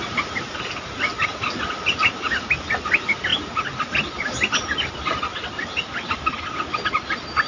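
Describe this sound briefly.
Olive-winged bulbuls calling.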